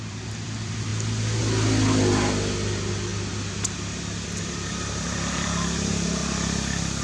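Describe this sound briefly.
A motor vehicle passing nearby.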